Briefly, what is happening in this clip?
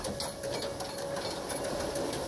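Fast, continuous mechanical clatter of an ox-driven Persian wheel's wooden gearing, spun hard by a pair of oxen running the circuit, with a steady ringing tone above it.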